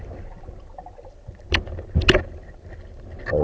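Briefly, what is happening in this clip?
Underwater sound picked up by a camera in a river.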